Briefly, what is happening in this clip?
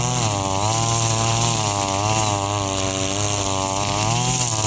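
KAAZ URP260AL-TB26 brush cutter's 25cc two-stroke engine running at cutting speed.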